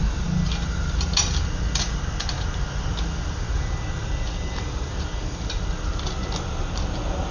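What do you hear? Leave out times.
Small metal parts clinking and tapping now and then over a low steady hum: bolts, washers and a steel bracket being handled while a top-box mounting plate is fitted to a motorcycle rack.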